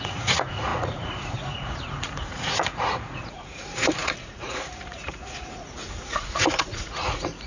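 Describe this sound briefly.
Large kitchen knife slicing through a cucumber and striking a wooden chopping board.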